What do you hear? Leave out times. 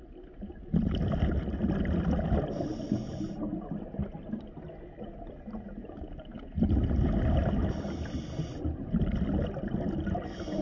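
Scuba diver breathing through a regulator underwater.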